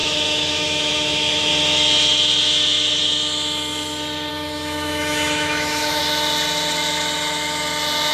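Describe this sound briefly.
Electric radio-controlled scale helicopter (T-Rex 700 DFC mechanism) spooling up.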